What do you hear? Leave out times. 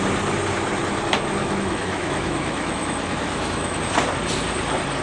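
Rear-loader garbage truck engine idling steadily, with a couple of sharp knocks as trash goes into the hopper.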